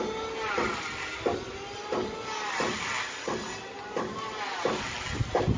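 Hand saw cutting through timber in steady back-and-forth strokes, about three strokes every two seconds, each stroke with a rising-and-falling ring from the blade.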